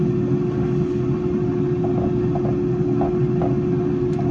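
Steady hum of a kitchen appliance fan, with one constant low tone under it. A few faint light taps come in the second half as a wire whisk stirs cream in the pan.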